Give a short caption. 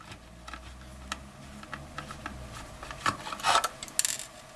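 Irregular clicks, taps and clinks of a plastic timer-socket housing being opened and handled, with its circuit board and small metal screws knocking against the desk.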